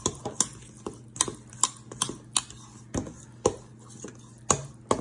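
A utensil stirring thick chocolate cake batter in a stainless steel mixing bowl, clinking and scraping against the metal in irregular knocks, about two or three a second.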